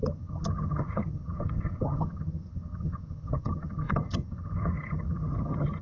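Water lapping against a fishing kayak's hull, with a steady low rumble of wind on the microphone and scattered small clicks and knocks from gear on the boat.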